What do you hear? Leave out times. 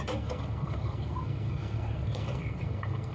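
Metal spoons clinking and tapping on small ceramic bowls, plates and eggshells as boiled duck eggs are cracked and scooped, in scattered sharp clicks.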